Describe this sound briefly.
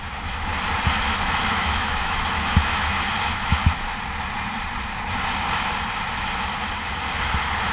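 Snowboard sliding down a groomed snow piste.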